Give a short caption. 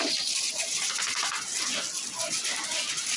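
Dogs playing on gravel: paws scuffing the stones while a puppy's plastic lid clicks and scrapes against the ground.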